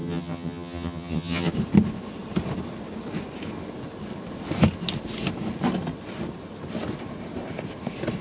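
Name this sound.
seat cushion handling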